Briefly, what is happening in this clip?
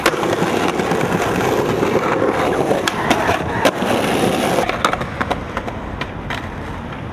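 Skateboard wheels rolling on concrete, with sharp clacks from the board popping and landing on tricks.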